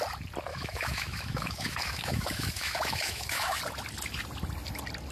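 Irregular wet squelching and splashing in thick swamp mud as a large fish is handled and dropped into a bucket.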